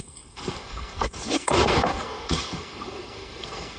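Footsteps crunching on dry leaves and wood chips, with a few light knocks. The loudest burst comes about halfway through, followed by one sharp knock.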